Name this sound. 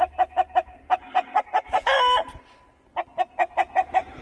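chicken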